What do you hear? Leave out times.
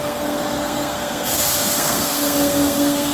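A Merseyrail Class 507 third-rail electric multiple unit running into a station platform.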